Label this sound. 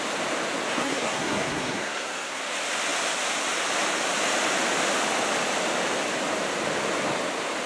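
ocean waves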